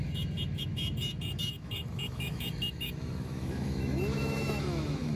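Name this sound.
motorcycle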